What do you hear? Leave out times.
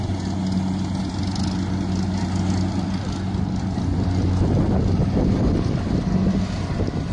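Diesel engines of farm harvesting machinery (a combine harvester and a tractor-built paddy carrying machine) running steadily: a low, even engine drone.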